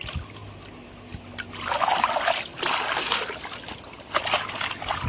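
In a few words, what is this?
pot washing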